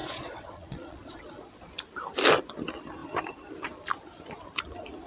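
A person eating by hand, quietly chewing rice and crumbly fried fish, with small mouth clicks and one louder crunch about halfway through.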